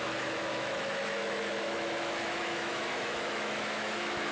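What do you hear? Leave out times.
Chevrolet Z71 pickup's engine running on a chassis dyno, loud and steady, its pitch climbing slowly, over a constant rush of noise.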